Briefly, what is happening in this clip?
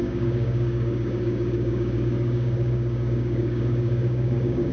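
1997 Ford Mustang SVT Cobra's 4.6-litre four-valve V8, breathing through a BBK X-pipe and Flowmaster 40 Series mufflers, cold-started.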